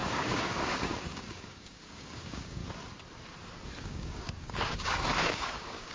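Skis scraping across steep, firm snow on turns, with wind rushing over the microphone. There are two louder swells of scraping, one at the start and one about four and a half seconds in.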